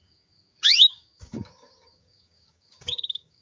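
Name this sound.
canary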